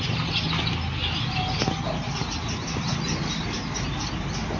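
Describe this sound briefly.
Many small caged finches chirping and twittering together in a constant chatter.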